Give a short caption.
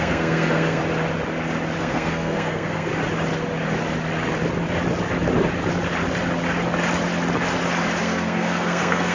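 A small boat's motor running steadily at low speed, with water splashing at the hull and wind buffeting the microphone.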